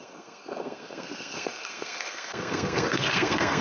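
Small electric go-kart with two 250-watt DC motors rolling on asphalt, its tyre noise and a faint high whine growing steadily louder, with a heavier rumble joining about halfway through.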